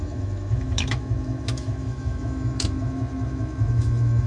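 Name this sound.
metal casing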